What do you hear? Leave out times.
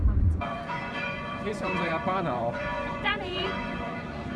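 Car interior road and engine noise, a heavy steady low rumble while driving at speed.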